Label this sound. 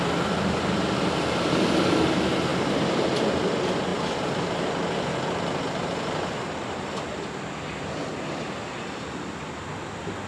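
vehicle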